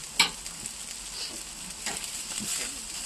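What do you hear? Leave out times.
Chicken sizzling on a charcoal grill, a faint steady hiss.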